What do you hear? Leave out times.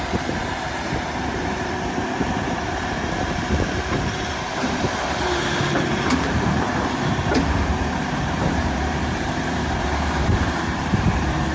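Volvo ECR88D compact excavator's diesel engine running while its hydraulics work the boom and swing the upper structure: a steady low hum with a whine that comes and goes, and a few sharp clunks.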